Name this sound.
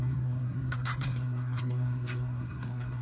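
hum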